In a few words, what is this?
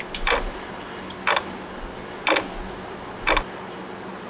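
clock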